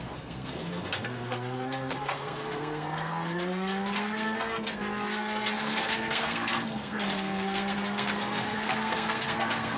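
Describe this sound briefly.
Rally car engine heard from inside the cabin under hard acceleration.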